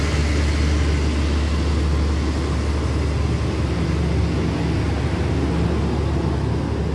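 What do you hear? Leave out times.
Coaches of a State Railway of Thailand special express train rolling slowly past as it departs.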